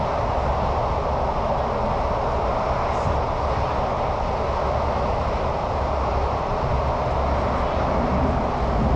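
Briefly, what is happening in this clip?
Steady running noise heard from inside a Singapore MRT train car moving through a tunnel: an even rumble and rush of wheels on rail and air, with no breaks.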